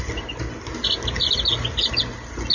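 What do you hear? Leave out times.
Six-day-old chicks (Saipan jungle fowl, Old English game, Ameraucana and Phoenix crosses) peeping: rapid, high-pitched peeps coming in bouts, several birds at once.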